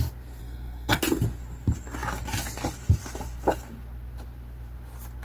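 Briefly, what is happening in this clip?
Small clear plastic parts bag torn open and handled, with a series of short crinkles and rustles.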